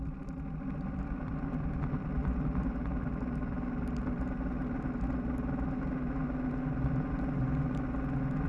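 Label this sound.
outboard motor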